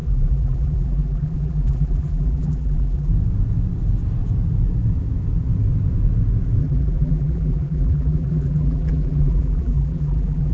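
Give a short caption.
Steady low road and engine rumble inside the cabin of a moving car.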